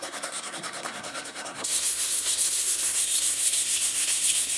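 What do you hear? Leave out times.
Hand sanding of a small wooden piece: quick back-and-forth rubbing strokes in several stretches, loudest in the later part, ending with a single knock.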